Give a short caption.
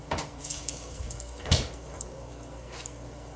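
Kitchen clatter of pots, pans and utensils being handled and set down: irregular clinks and knocks.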